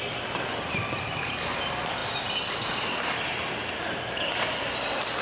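Badminton doubles rally: sharp racket strikes on the shuttlecock at irregular intervals, with short squeaks of shoes on the court mats in between.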